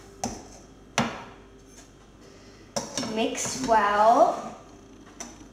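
Metal spoon clinking against a glass jug, a few sharp taps, as sugar is spooned into custard powder and water. From about halfway, a second and a half of squeaky scraping as the spoon is stirred around the glass, then a couple more light clinks near the end.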